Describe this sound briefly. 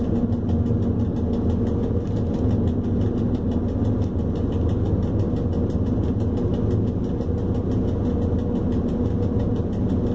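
ET22 electric locomotive underway, heard from its cab: a steady rumble and hum from the running locomotive and wheels on the track.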